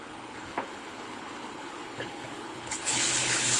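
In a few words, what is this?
water tap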